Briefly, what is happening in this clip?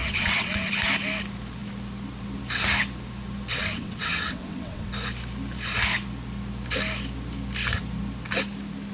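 Small hobby RC servos whirring in short bursts as they follow the joystick's movements.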